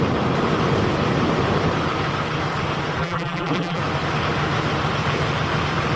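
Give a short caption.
A semi truck being fuelled at a diesel pump: a steady hum of fuel running through the nozzle over the truck's idling engine.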